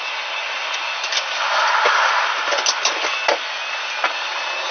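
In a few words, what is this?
car cabin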